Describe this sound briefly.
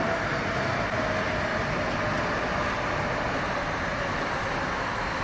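Berlin S-Bahn electric train running past on the elevated ring line: a steady rumble of wheels on rail.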